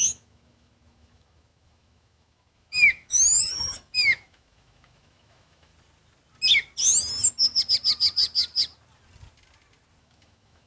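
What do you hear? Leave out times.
Orange-headed thrush singing.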